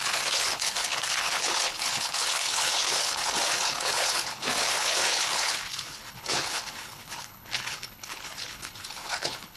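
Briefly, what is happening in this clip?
Thin clear plastic bag crinkling and crackling as hands squeeze and open it, with several sharp snaps of the plastic.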